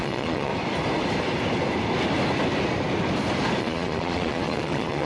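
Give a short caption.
Covered freight wagons of a goods train rolling past close by: a steady, loud rumble and clatter of steel wheels on the rails.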